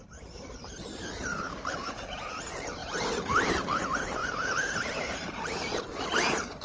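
Electric RC rally car converted to rear-wheel drive, running on grass: its motor and drivetrain whine, rising and falling quickly in pitch as the throttle is worked. The sound grows louder from about half a second in as the car comes close.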